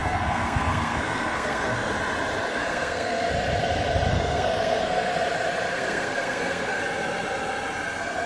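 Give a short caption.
Handheld hair dryer blowing steadily, a motor whine over rushing air, heating a car window's tint film to loosen it for peeling. Its tone wavers a little.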